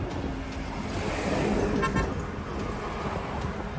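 A short vehicle horn toot about two seconds in, over steady road and traffic noise.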